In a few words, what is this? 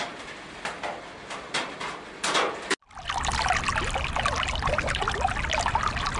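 rain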